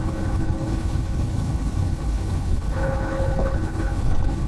Berlin Bürknerstr., backyard window - easter bells
easter bells heard in my backyard